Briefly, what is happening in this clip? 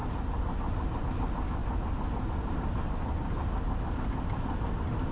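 Steady road noise of a car cruising at highway speed, heard from inside the cabin: a low, even rumble of tyres and engine.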